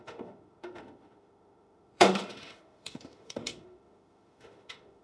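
Scattered clicks and clinks of a screwdriver and a rubber power cord being handled on a steel workbench, the loudest a sharp metallic clink with a short ring about two seconds in.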